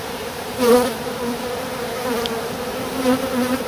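Honeybees buzzing, a steady wavering hum from many bees crowding a hive entrance narrowed to its smallest opening. One buzz swells louder for a moment about a second in.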